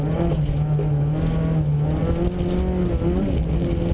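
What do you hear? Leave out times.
A Volkswagen Golf GTI rally car's engine heard from inside the cabin, pulling hard. Its pitch climbs and falls continually with the throttle, with a few sharper drops, over steady tyre and road noise.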